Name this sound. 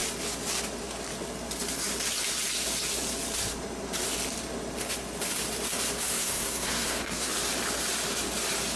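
plastic wrap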